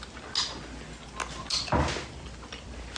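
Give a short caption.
A person biting and chewing fried pork chop close to the microphone, with wet mouth clicks and smacks scattered through.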